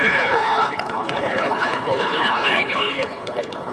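Several voices shouting and calling out across an open field, overlapping, with no clear words.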